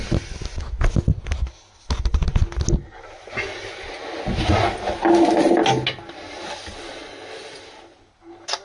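Plumbing fittings and pipe parts handled close to the microphone: a quick run of clicks and light knocks in the first three seconds, then softer rustling and scraping about five to six seconds in.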